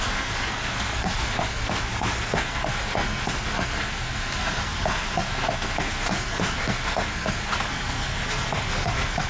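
Runs of light, quick knocks or taps, about three a second, several at a time with short pauses between the runs.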